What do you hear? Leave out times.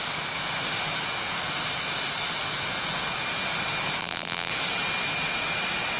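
Several F/A-18 Hornets' twin General Electric F404 jet engines idling on the ground, a steady high whine over a rushing roar.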